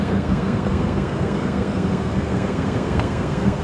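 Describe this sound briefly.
E5-series Shinkansen pulling away from the platform and slowly gathering speed: a steady low hum from the train's running equipment, under an even rolling noise.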